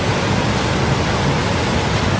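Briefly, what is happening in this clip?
Waterfall pouring over rock ledges: a steady, even rush of water.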